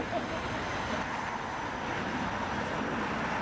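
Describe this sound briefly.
Steady loud roar of engine noise: the jet engines of a taxiing Airbus A380 blended with road traffic.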